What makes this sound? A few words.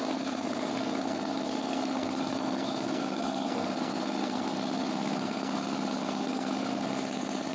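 boat engine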